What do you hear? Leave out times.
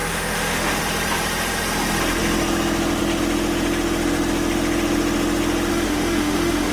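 Kubota B2601 compact tractor's three-cylinder diesel engine running steadily.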